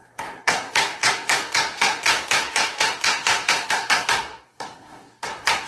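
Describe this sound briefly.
Chef's knife chopping onion on a plastic cutting board.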